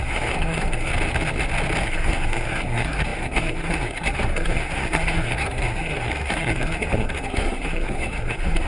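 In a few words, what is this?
motorcycle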